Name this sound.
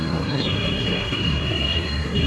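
engine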